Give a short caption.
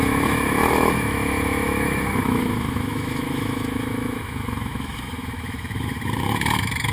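ATV engine running on a rough dirt trail, heard from on board, its pitch rising and falling with the throttle.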